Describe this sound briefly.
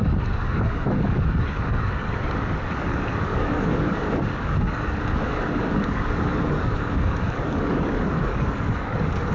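Wind buffeting the microphone of a rider on an electric scooter at speed, with road rumble, rising and falling in uneven gusts.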